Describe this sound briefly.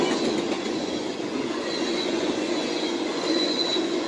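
Norfolk Southern freight train approaching and passing.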